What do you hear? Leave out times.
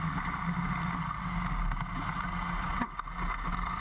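Yamaha WR400F dirt bike's single-cylinder four-stroke engine running under way, its pitch climbing and dropping several times with throttle and gear changes. A steady rush of wind and tyre noise runs underneath, heard close to the rear wheel.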